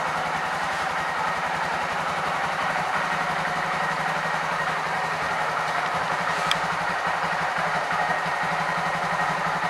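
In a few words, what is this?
motorcycle engine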